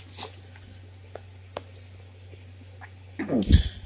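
A folded paper leaflet being opened, with a few faint crinkles and clicks. About three and a half seconds in comes a brief, louder vocal sound that slides down in pitch.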